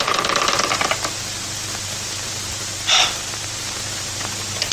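Old wall telephone rattling as the call is ended: a quick run of rapid clicks lasting about a second, over a steady soundtrack hum. A short hiss and a few brief sharp noises follow later.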